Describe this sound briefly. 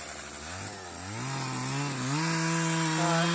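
Chainsaw running at high revs, cutting into a fatwood stump, its pitch sagging a little now and then as it bogs under load.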